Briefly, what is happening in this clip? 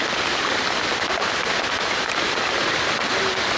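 Steady rain falling on a river surface, a soft even hiss with scattered raindrop ticks.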